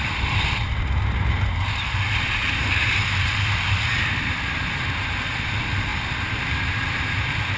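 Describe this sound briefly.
Wind rushing over a jumper-mounted camera's microphone during a parachute canopy descent: a steady low rumbling buffet, with a higher whistling hiss that comes and goes several times.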